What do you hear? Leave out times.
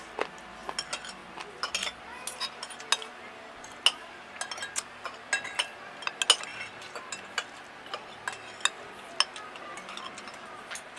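Spoons and forks clinking and scraping on plates during a meal: many short, sharp, irregular clicks.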